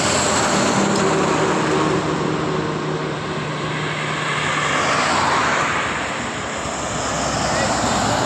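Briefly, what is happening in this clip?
Highway traffic: heavy vehicles pass close by.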